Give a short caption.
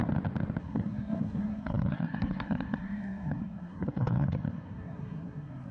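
Fireworks display: aerial shells going off in rapid clusters of sharp bangs and crackles, with short lulls between the clusters.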